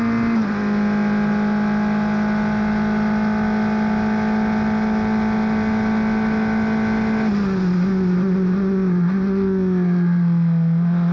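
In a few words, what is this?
race car engine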